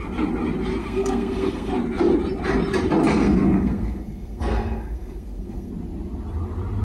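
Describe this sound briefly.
Traction elevator in operation.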